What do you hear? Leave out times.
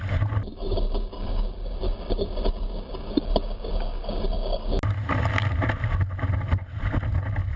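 Steady rush of water and wind against a surfboard-mounted camera's microphone while riding a wave, with a constant low rumble.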